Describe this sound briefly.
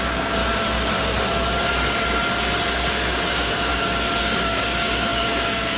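Road-striping paint truck running as it approaches, its engine and a steady whine growing steadily louder.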